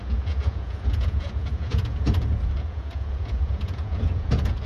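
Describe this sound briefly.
Land train carriage in motion: a steady low rumble of the engine and running gear with frequent rattles and clicks from the carriage.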